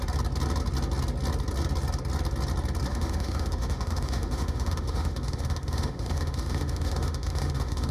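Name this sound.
car exhaust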